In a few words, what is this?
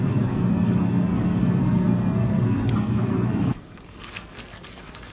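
plastic gloves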